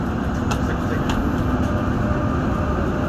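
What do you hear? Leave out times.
Cabin noise inside a Dubai Metro train running between stations: a steady rumble of the car rolling on the track.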